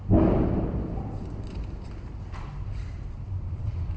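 A single dull thump close to the microphone about a third of a second in, fading over about a second, followed by a few faint small clicks and knocks, the sounds of handling things at the lectern.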